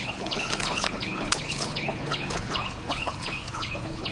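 Chickens clucking in a rapid, even series, about three sharp clucks a second.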